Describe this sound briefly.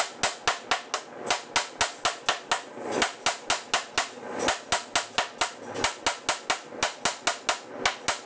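Hand hammer striking red-hot steel bar stock on a small steel anvil, drawing out a square awl.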